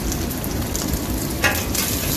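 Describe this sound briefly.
Beef tripe and shredded cabbage sizzling steadily on a flat iron griddle.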